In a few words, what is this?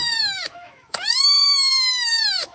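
kitten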